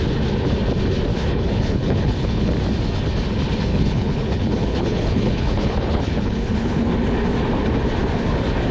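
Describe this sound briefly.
Duranto Express passenger train running along the rails, heard from beside the coach: a loud, steady noise of wheels on track with a faint clickety-clack.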